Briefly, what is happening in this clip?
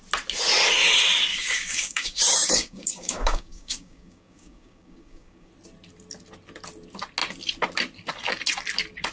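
Close-miked chewing of cooked king crab meat: a long run of wet mouth clicks and smacks.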